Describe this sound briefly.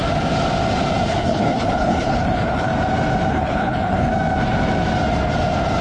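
FPV quadcopter's motors and propellers whining steadily in flight.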